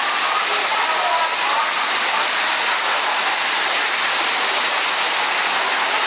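Loud, steady rush of water from a FlowRider standing-wave simulator, a thick sheet of pumped water surging up the padded slope beneath a bodyboarder.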